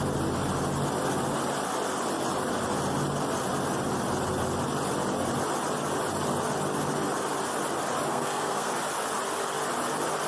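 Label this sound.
airboat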